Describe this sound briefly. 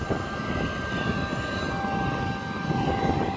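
Turbofan engines of an Embraer E175 regional jet taxiing at low power: a steady whine of several high held tones over a rushing noise.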